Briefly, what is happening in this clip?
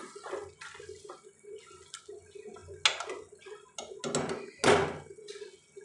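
Steel spoon scraping and knocking against a steel kadai as thick tomato-onion masala is stirred while it fries, over a steady hum.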